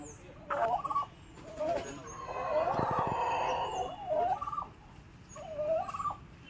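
Domestic turkeys calling: a string of short calls throughout, with one longer, louder gobble from about two to three and a half seconds in.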